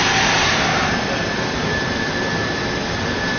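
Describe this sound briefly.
Steady rushing-air noise from the workshop's air-moving equipment, with a faint steady whine.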